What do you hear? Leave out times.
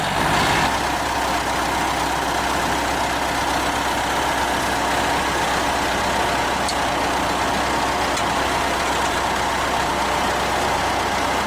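Massey Ferguson 165 tractor engine running while the tractor is driven.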